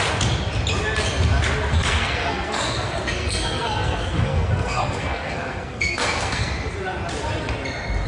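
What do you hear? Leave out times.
Badminton rallies: rackets striking a shuttlecock with sharp cracks at irregular intervals, along with players' footfalls thudding on a wooden court, in a large echoing hall with background chatter.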